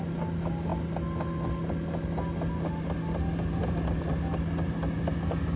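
Cat AP655F tracked asphalt paver running: a steady diesel engine hum with low rumble as the machine crawls along, and irregular short squeaks and clicks from its moving parts.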